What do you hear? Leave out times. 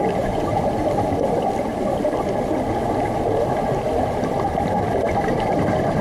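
Muffled underwater noise picked up by a camera in its waterproof housing: a steady, low rush of water.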